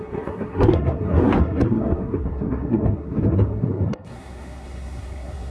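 Thunder rumbling loudly for about three seconds, starting about half a second in and cutting off abruptly, over a steady low background noise.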